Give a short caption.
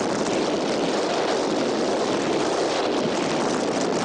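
Steady rushing noise of tyres hissing through standing floodwater, heard from inside a moving vehicle.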